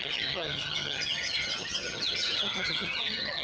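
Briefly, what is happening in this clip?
A dense chorus of caged songbirds, white-rumped shamas among them, singing loudly and over one another without a break: many overlapping trills, whistles and harsh calls at a songbird contest.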